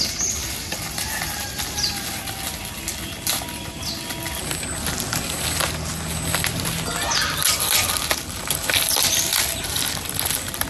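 Plastic bag of clothes being handled and pulled at, with a few short, sharp crinkles in the second half and a quiet outdoor background otherwise.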